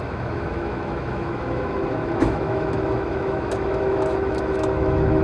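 Diesel semi-truck tractors running as they roll slowly past, with a steady held tone over the engine noise and a single sharp knock about two seconds in. The sound grows louder toward the end.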